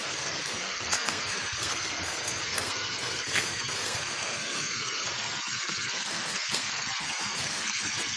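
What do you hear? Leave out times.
Steady hiss of water running along a spring-fed channel, with a few faint clicks.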